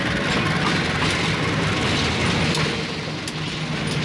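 A KAI diesel locomotive passing close by with a steady engine drone, followed by ballast hopper wagons rolling past with their wheels clicking over the rails.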